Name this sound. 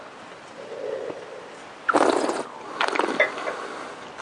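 slurping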